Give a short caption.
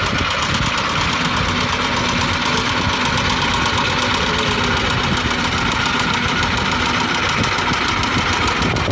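Two-wheel walking tractor's single-cylinder diesel engine running steadily with a knocking beat while it pulls a loaded trailer, with a few louder knocks along the way.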